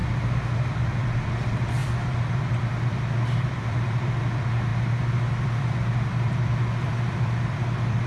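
Steady low hum inside a CATS light rail car standing at a station platform, the car's onboard equipment running under a constant hiss.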